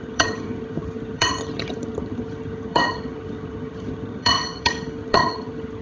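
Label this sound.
dishes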